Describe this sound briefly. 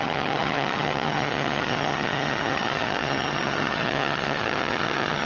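The four Pratt & Whitney F117 turbofans of a CC-177 (C-17) Globemaster III running at low taxi power: a steady, loud jet whine.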